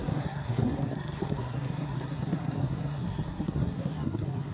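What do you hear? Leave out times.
Suzuki 150 motorcycle's single-cylinder engine running as it is ridden along a rough dirt track, with road noise.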